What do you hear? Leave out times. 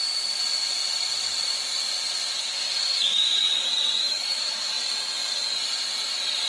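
Acetylene torch flame hissing steadily while heating a copper pipe and coupling for soldering. Over the hiss runs a high steady whistle that dips briefly in pitch a few times.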